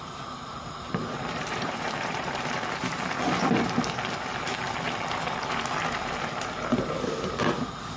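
Curry simmering in a steel pan, bubbling faintly. A glass pan lid knocks and clinks as it is lifted off and set back on, loudest a little under four seconds in and near the end.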